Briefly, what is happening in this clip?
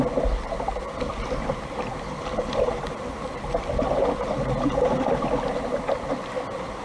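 Water splashing and lapping around a sit-on-top fishing kayak on choppy sea, with paddle strokes dipping into the water.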